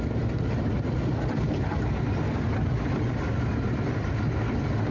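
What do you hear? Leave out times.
Steady drone of an Ashok Leyland truck's diesel engine and road noise, heard from inside the cab while driving.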